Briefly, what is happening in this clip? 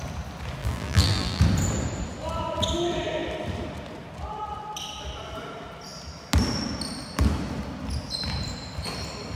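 Basketball bouncing on a hardwood gym floor as players dribble, with short high sneaker squeaks and players calling out, all echoing in a large hall.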